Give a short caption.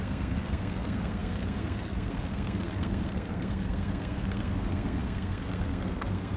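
Road traffic: a vehicle passing.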